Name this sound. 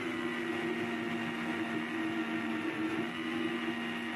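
blender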